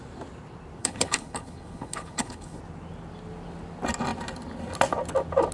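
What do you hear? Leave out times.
Small steel valve-train parts on a Slant Six cylinder head clinking and tapping as they are handled.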